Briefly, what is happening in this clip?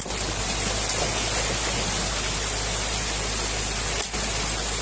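Water rushing and churning through a breach in a beaver dam: a steady rush of noise.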